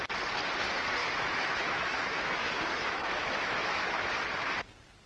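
Large assembly hall applauding, a dense, steady clatter of many hands that cuts off abruptly about four and a half seconds in, leaving only the faint hiss of an old film soundtrack.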